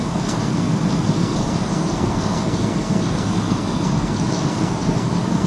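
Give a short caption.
Steady low hum and rumble inside an AZUR metro train car standing at a station platform.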